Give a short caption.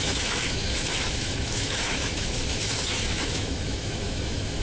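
Pot of instant noodles and greens cooking on a gas stove.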